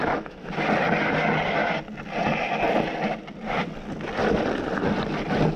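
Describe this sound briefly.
Mountain bike descending fast over loose gravel and rocks: tyres crunching on stones and the bike rattling over a constant run of bumps and knocks.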